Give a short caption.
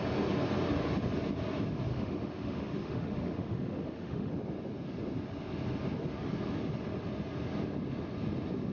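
Steady aircraft turbine noise on an airport ramp: a continuous rush with several held tones, swelling and easing a little but never stopping.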